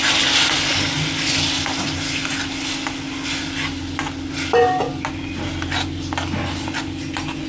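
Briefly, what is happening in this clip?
Tomato-onion masala sizzling in a metal kadai after water is poured in.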